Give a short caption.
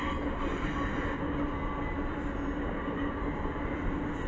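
Freight train of double-stack container well cars rolling past close by: a steady, continuous noise of steel wheels running on the rails.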